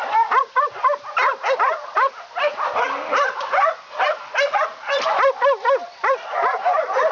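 Several kennelled dogs barking and yipping at once, a rapid, overlapping chorus of short high barks with no pause.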